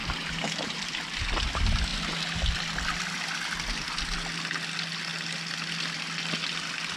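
Thin waterfall spilling down a moss-covered rock face: a steady trickle and splash of water, dotted with many small drips.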